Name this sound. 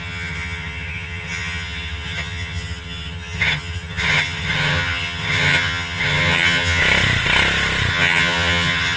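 ATV engine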